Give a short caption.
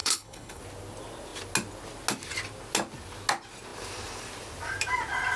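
A meat cleaver chopping through a catfish onto a wooden stump chopping block: about six sharp knocks, unevenly spaced.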